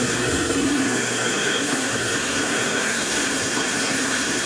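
Industrial sewing-machine clutch motor running at constant speed, driving an overlock sewing machine that stitches at speed: a steady, dense mechanical whirr with a thin continuous whine and hum. The motor is being test-run after flood damage, and the owner finds it still working.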